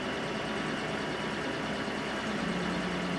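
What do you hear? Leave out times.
Small metal lathe running steadily, its motor humming, while a razor blade held against the cutoff tool scores a round line into a spinning circuit board.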